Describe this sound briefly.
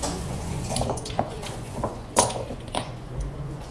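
Backgammon checkers clicking against one another and on the board as they are picked up and set down: scattered clicks of varying loudness.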